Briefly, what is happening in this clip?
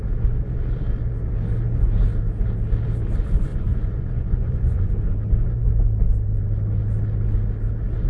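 Road and engine noise heard inside a car driving on a snow-covered road: a steady low rumble.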